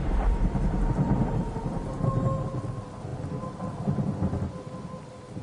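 Thunder rumbling over the hiss of steady rain. It is loudest in a deep boom at the start and fades away over several seconds.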